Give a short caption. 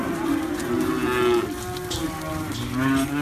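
A mob of young cattle mooing and bellowing, many calls overlapping with no break.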